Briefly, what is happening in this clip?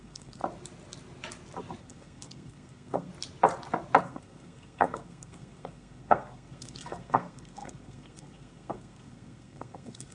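Metal fork mashing ripe bananas on a ceramic plate: irregular taps and scrapes of the tines against the plate.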